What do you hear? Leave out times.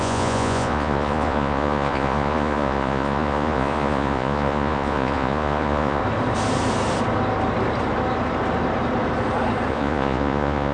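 Steady hum of a running vehicle engine with street noise.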